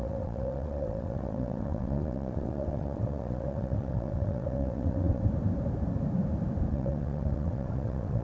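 Steady low rumble with a faint steady hum through it.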